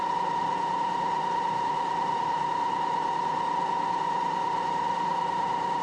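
Moore jig borer running with its spindle turning, a steady machine drone with a prominent high whine that holds one pitch throughout.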